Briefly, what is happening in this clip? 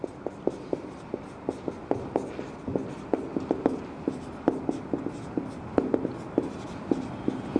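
Marker writing on a whiteboard: a quick, irregular run of short taps and strokes as words are written.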